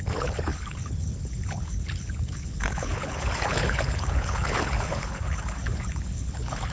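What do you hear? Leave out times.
Shallow floodwater sloshing and splashing in irregular swishes as someone wades and works in it, over a steady low rumble.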